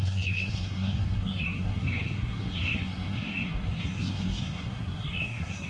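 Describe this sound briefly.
Small birds chirping over and over in short, quick notes, over a steady low rumble.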